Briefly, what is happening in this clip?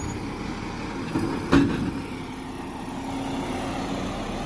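Front-loader garbage truck's engine running steadily while its hydraulic forks lift a steel skip bin over the cab and hold it upturned above the hopper. Several loud bangs and clatters break through the engine, spread over the lift.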